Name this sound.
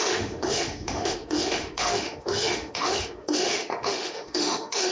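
ladle and pan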